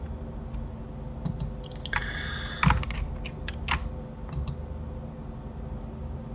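Computer keyboard keystrokes and mouse clicks: a scattering of sharp clicks, with a short rattling burst about two and a half seconds in, over a faint steady hum.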